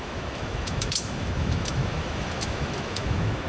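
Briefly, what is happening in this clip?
Newly lit wood fire crackling.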